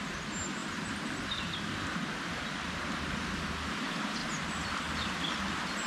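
Steady rush of river water pouring over a weir, a little louder toward the end, with a few faint, brief bird chirps scattered through.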